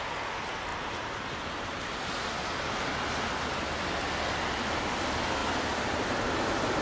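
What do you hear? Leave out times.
Electric locomotive hauling a freight train approaching and running past, growing louder.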